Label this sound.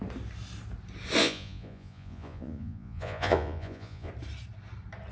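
ratchet wrench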